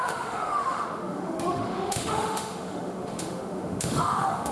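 Kendo fighters' kiai shouts, a long one falling in pitch in the first second and another about four seconds in, with several sharp cracks of bamboo shinai striking and clashing.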